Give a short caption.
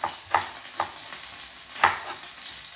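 Knife dicing vegetables on a cutting board.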